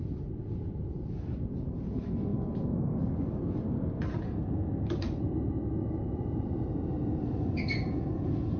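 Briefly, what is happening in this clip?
A steady low rumble.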